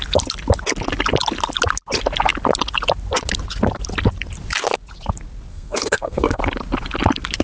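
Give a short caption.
Close-miked eating of soft fruit jelly: a spoon scraping on a ceramic bowl, with wet squishing, slurping and chewing of the jelly, packed into a quick, unbroken run of small clicks and squelches as if sped up.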